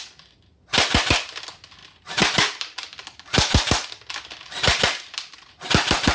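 M4A1 electric airsoft gun (AEG) firing short full-auto bursts, six bursts of two or three quick shots each, a little over a second apart.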